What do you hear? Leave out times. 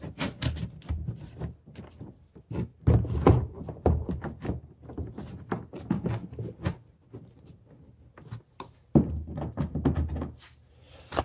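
Irregular thunks, knocks and scraping from a small 12 V lead-acid battery being handled and fitted into a plastic kayak hull through a deck hatch, with the rustle of its wiring.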